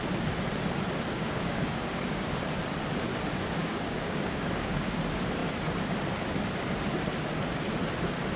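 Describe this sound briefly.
Waterfall: a steady, even rush of falling water with no change in level.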